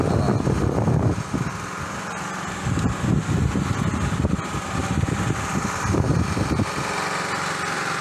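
A small engine running steadily, with stretches of low rumble over it.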